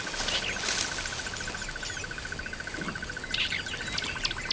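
Bush ambience: birds chirping, with a cluster of calls near the end, over a steady, fast-pulsing trill held at one pitch.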